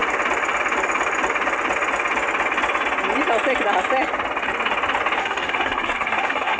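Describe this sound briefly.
Small farm tractor's engine running with a steady knocking clatter.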